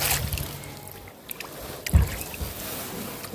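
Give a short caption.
Kayak being paddled: water splashing and dripping off the paddle.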